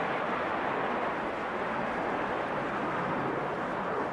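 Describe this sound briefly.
Airbus A320-family twin-jet airliner at takeoff power.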